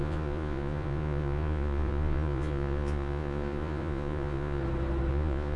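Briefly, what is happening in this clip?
Open car ferry's diesel engines running steadily under way.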